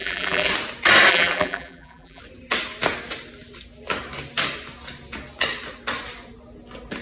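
Tarot cards being handled: a brief shuffling swish, a sharp slap of cards about a second in, then a run of light, irregular taps and clicks as cards are handled and laid out.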